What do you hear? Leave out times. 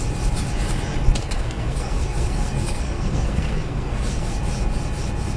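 Small paintbrush rubbing paint onto a wooden sign in short, irregular strokes, over a low steady hum.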